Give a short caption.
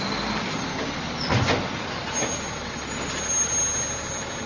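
Garbage truck's diesel engine running steadily.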